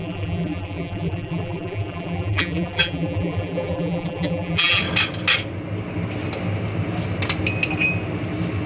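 Metal utensil clinking against dishware in short groups: two clinks, then a louder run of three or four, then a quick cluster of light clinks with a brief ring near the end, all over a steady background hum.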